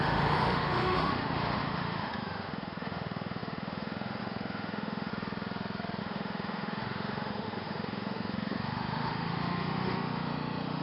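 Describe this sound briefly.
Modified riding lawn mower engine running hard under load on a dirt trail, its pitch wavering with the throttle.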